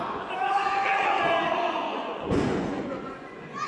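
A single heavy thud of a wrestler's body landing on the wrestling ring canvas about two and a half seconds in, over raised voices calling out.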